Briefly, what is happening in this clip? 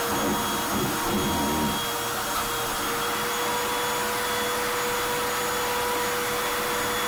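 Hoover WindTunnel 2 High Capacity (UH70800) upright vacuum cleaner being switched on and run over a rug. Its motor spins up at once to a loud, steady whine.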